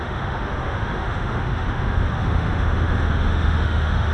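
Steady rushing of river current in a riffle, heard close up, with a low rumble underneath.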